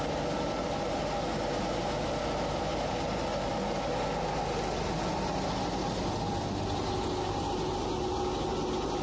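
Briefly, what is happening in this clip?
Tractor-driven (PTO) threshing machine running steadily: a loud, unbroken mechanical drone of the tractor's diesel engine and the thresher's spinning drum.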